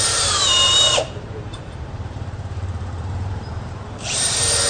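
Milwaukee M18 FPD3 cordless drill driving wood screws into hard wood at top speed in drill mode, twice. Each run lasts about a second and a half. The motor's whine falls in pitch as the screw sinks in under load, then cuts off.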